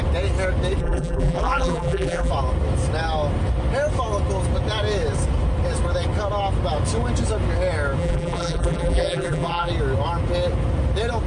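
A man talking over the steady low rumble of engine and road noise inside a moving truck's cab.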